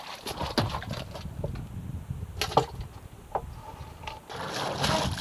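An arrowed tilapia splashing and flapping as it is hauled out of the water over a boat's side, with a few sharp knocks scattered through it.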